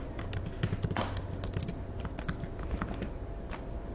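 Computer keyboard being typed on: a faint run of irregular key clicks, one sharper click about a second in.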